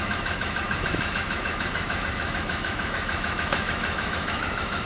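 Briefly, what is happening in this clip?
Military cargo truck's engine running as the truck moves, heard from the cab close to the upright exhaust stack.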